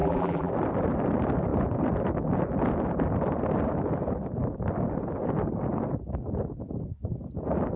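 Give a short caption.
Gusting wind buffeting the microphone, rising and falling.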